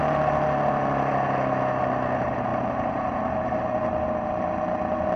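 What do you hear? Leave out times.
Air-cooled Volkswagen flat-four engine of a Formula Vee racing car at speed, heard onboard.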